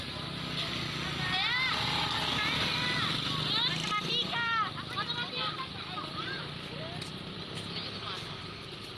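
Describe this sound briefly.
Many schoolchildren's voices chattering and calling out.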